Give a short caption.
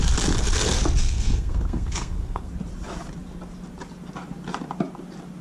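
Clear plastic shrink-wrap crinkling and tearing as it is slit with a knife and peeled off a cardboard box, in irregular rustling bursts.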